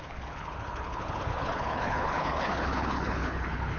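A car passing on the road, its tyre noise swelling to its loudest about three seconds in and then easing, over a low rumble.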